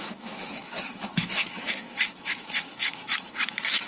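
Handling noise from plastic fountain pens being picked up and moved over a cloth-covered table: a run of small clicks and rubs that grow busier, with the loudest near the end.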